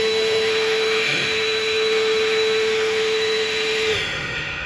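An electric motor spins up, runs with a steady whine over a rushing hiss, and winds down about four seconds in.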